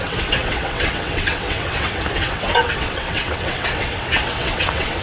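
Water from a standpipe tap running into a plastic bucket: a steady hiss, with a few faint clicks and splashes as a tin can is handled over the bucket.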